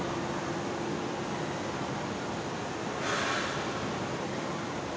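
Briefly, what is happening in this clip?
Steady industrial machinery drone with a constant hum, from a tannery's overhead hide-drying conveyor line and its plant.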